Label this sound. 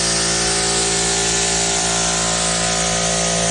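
spray gun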